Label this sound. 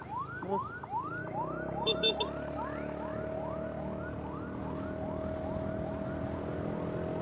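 siren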